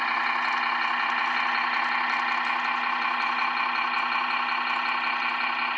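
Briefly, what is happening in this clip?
Tamiya 1/14 Mercedes-Benz Actros RC logging truck driving, with a steady diesel-like engine sound.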